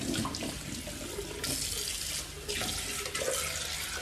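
Kitchen tap running onto a terracotta clay pot being rinsed in a stainless steel sink, the splashing getting louder and softer as the pot is turned under the stream.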